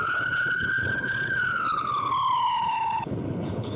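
Police motorcycle escort's siren wailing: one slow rise and fall in pitch that cuts off shortly before the end, over low road and engine noise.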